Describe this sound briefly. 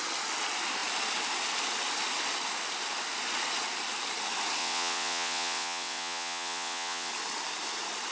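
Steady rush of a mountain stream and waterfall pouring over rocks.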